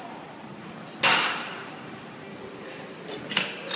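Seated calf raise machine loaded with 40 kg of iron weight plates clanking down hard about a second in, followed by a brief ringing. Near the end come a few lighter metallic clinks from the machine.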